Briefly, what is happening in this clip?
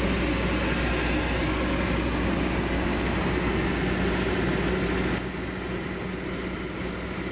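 Kobelco SK200 excavator's diesel engine running steadily under hydraulic load while it lifts and swings a small vibratory roller on chains, a constant low drone with a steady hum.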